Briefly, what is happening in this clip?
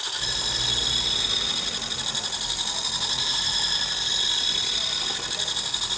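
Handheld electric whisk mixer running steadily in a steel pot, churning flour and water into batter, with a high motor whine.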